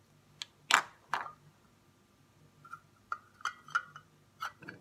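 A few sharp, scattered clicks and taps, with short faint squeaky sounds between them.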